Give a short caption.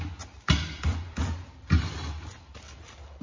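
Steel tyre irons clanking and scraping against a steel mower wheel rim as a tyre is levered onto it by hand: irregular sharp metallic knocks with a short ring.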